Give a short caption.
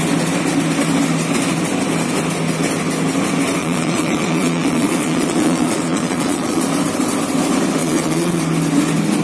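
Yamaha RD350's two-stroke parallel-twin engine idling steadily.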